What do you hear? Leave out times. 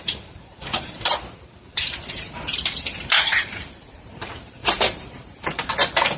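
Small household items being picked up, sorted and set down by hand: faint, irregular rustling, clicking and clattering in short bursts, including items taken out of a plastic basket and placed on shelves.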